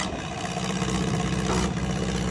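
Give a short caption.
Engine of a truck-mounted borehole drilling rig running steadily.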